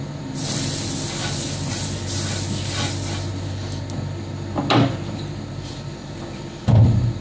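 Buttered grill pan sizzling in a hiss that lasts about three seconds, then fades. A knock comes about five seconds in, a louder knock about seven seconds in, and a light click near the end.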